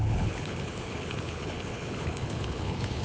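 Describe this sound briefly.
Whole gilthead sea bream frying in oil on parchment paper in a hot pan: a soft, steady sizzle with scattered pops and crackles.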